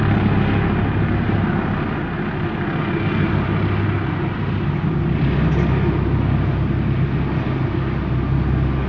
Helicopter - Mc Donnell Douglas 520N
Helicopter flying Mc Donnell Douglas 520N flying